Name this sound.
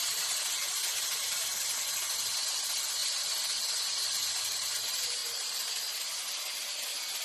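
welding machine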